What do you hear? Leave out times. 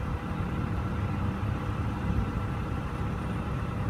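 Steady low rumble of vehicle engines.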